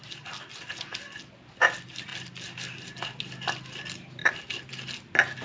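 Stone pestle grinding spice paste on a flat volcanic-stone mortar (ulekan and cobek): a run of quick scraping, grinding strokes of stone on stone, with a few sharper knocks about one and a half seconds in and near the end.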